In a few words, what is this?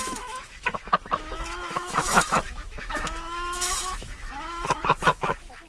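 duck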